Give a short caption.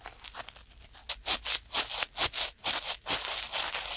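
Cotton swabs rubbing and scraping in both ears of a binaural microphone at once, close-up, in quick repeated scratchy strokes.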